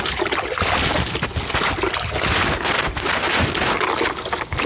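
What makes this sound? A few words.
water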